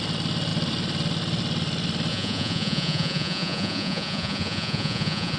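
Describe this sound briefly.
Small outboard motor driving an inflatable dinghy, running steadily with an even, fast-pulsing note.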